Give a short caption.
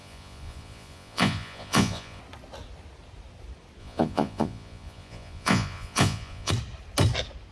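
Hammer blows on a wooden roof truss and framing.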